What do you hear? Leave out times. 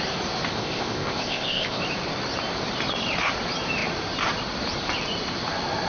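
Birds chirping and calling now and then over a steady high insect drone.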